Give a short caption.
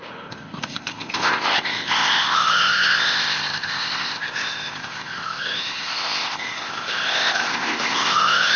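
Kyosho Maxxum FF radio-controlled buggy driving on asphalt. Its motor and drivetrain gears whine, rising and falling in pitch again and again as it speeds up and slows down, over a gritty rattle of gears and tyres.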